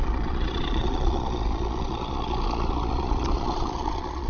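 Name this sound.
train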